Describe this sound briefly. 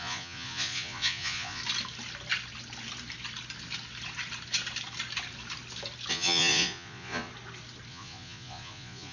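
Dishes being washed by hand in a stainless steel kitchen sink: tap water running and splashing, with dishes and utensils clinking and knocking.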